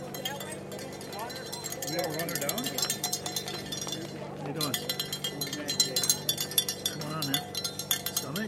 Zumbro River Bottoms - Zumbro Ultra Marathon
Sounds of Aid Station at the Zumbro Ultra Marathon. The Zumbro Ultra Marathon is a 100 mile, 50 mile, 34 mile, and 17 mile trail race held every year at the Zumbro River Bottoms Management area.
Recorded with a Zoom H5
Minnesota, United States, 9 April 2022